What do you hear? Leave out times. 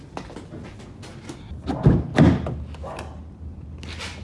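Scattered light clicks and knocks.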